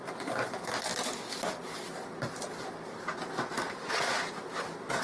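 Cardboard shipping box being handled and torn open by hand: scattered taps and scrapes of cardboard, a longer rasp of tearing about three and a half seconds in, and a sharp knock at the very end.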